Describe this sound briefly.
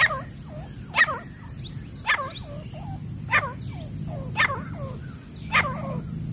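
Grey francolins calling.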